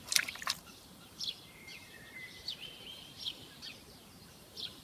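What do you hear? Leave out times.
A young peregrine falcon bathing in a shallow tub of water: faint, scattered splashes as it dips and spreads its wings in the water.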